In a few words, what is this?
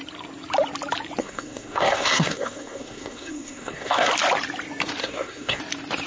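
water splashing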